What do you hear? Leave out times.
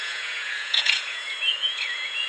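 Radio-controlled model Liebherr R944B excavator working, its drive giving a thin steady whine that steps up and down in pitch as the arm and bucket move, with birds chirping around it.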